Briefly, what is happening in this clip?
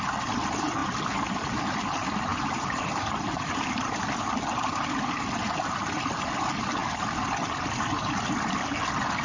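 Stream water rushing over rocks in a steady, even rush with no breaks.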